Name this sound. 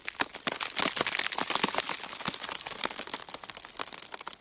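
coat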